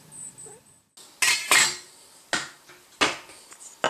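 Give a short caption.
Sharp clicks and knocks of pine boards and wooden dowels being handled and fitted on a workbench.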